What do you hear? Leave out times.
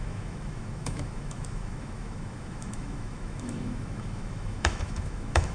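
A few scattered clicks of a computer mouse and keyboard.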